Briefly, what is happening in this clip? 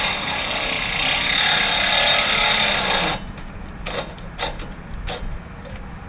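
Electric drill boring a bolt hole through steel, a steady grinding cut with a wavering high squeal.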